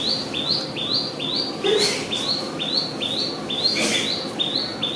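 A bird calling the same short, rising two-part chirp over and over, very evenly, about twice a second, with brief rustling sounds about two and four seconds in.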